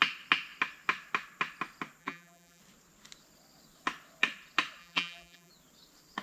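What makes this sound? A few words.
clicks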